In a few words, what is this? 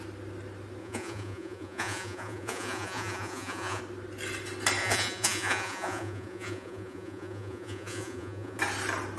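spoon in pan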